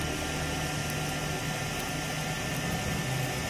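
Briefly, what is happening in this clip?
Electric heat gun running steadily, its fan blowing hot air with a thin whine, the nozzle held against whole fish to char them. A low rumble under it swells and fades several times.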